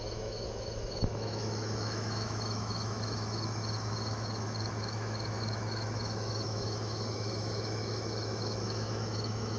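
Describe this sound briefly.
Night insect chorus: crickets chirping in a steady, even rhythm of high chirps.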